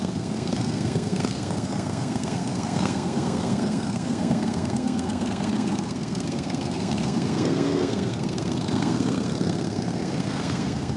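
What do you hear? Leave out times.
A procession of Harley-Davidson V-twin motorcycles riding slowly past one after another, their engines running continuously, each bike's pitch rising and falling as it revs and passes.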